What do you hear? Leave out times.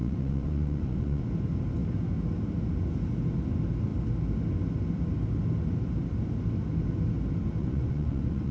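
Steady engine and airflow drone heard inside the cabin of a Boeing 737-900ER, a dense low rumble with an even hum and no sudden changes.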